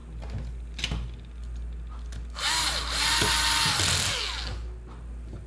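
Cordless electric screwdriver running for about two seconds, driving a screw into a radio-control car's plastic chassis; its whine dips slightly as it starts and then holds a steady pitch. A light click comes about a second before.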